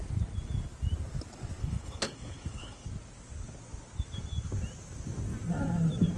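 Lions feeding at a carcass, with low crackling and tearing sounds and a short low growl about five and a half seconds in.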